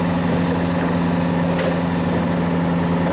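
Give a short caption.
An engine running steadily.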